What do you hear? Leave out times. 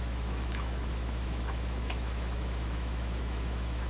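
A steady low electrical-sounding hum.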